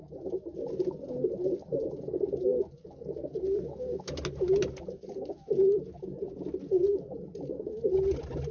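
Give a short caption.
Many domestic pigeons cooing together in overlapping, continuous low warbles, with a handful of brief sharp noises now and then.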